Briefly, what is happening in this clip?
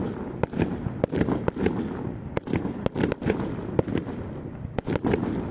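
Fireworks display.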